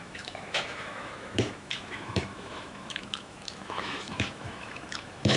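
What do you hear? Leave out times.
Close-up eating sounds of two people eating chow mein: noodles slurped and chewed, with the small clicks and scrapes of steel forks on steel plates.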